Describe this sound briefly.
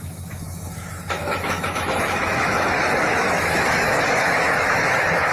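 Diesel locomotive engine running steadily, with a side-dump railcar tipping and unloading its load.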